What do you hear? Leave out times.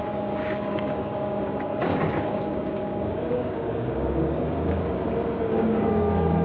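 Cab-interior drone of a Liebherr R9800 mining excavator's engines and hydraulics working a loaded bucket.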